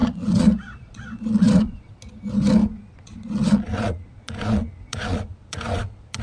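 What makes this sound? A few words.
file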